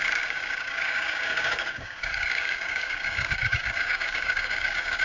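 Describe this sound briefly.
Craftsman wood lathe running steadily with a wooden spindle spinning as it is worked by hand.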